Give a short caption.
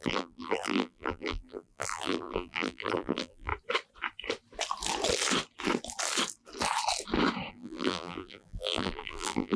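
Crunchy bites into a deep-fried bread sandwich (fried Lunch Pack) with chewing in between.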